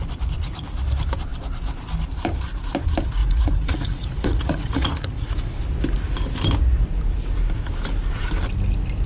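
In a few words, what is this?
brush scrubbing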